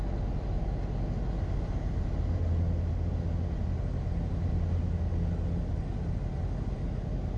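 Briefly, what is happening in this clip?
Car driving at a steady speed: a steady low rumble of engine and road noise.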